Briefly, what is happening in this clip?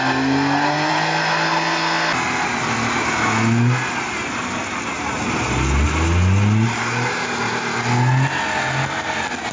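Daihatsu Sigra's engine revved hard again and again, each rev rising in pitch, over a steady hiss, as its wheels spin without grip on a slippery wet uphill road.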